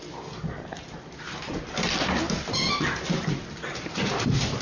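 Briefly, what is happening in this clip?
An Irish Setter and a French bulldog at rough play: dog whines and play noises, with paws scrabbling on a hardwood floor.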